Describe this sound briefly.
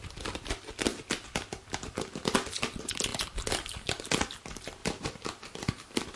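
Fast close-microphone ASMR triggers: dense, rapid crinkling and crackling clicks.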